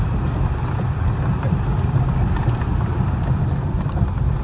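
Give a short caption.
Steady low rumble of a car driving slowly over a rough cobbled street, with engine and tyre noise heard from inside the cabin.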